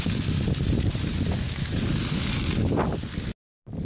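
Wind buffeting the microphone in outdoor fire footage: a steady low rumble with a hiss over it. It cuts out abruptly for a moment near the end, at a cut between clips.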